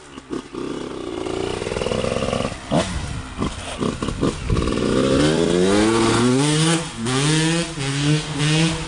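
Honda CRE 125 two-stroke dirt bike engine revving as the bike pulls away and accelerates. From about halfway through, the engine note climbs and drops back several times in a row as the rider shifts up through the gears.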